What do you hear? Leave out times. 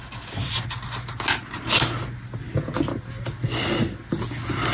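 Paper rustling as coloring-book pages are turned and pressed flat under a furry costume paw, in irregular brushes and soft ticks.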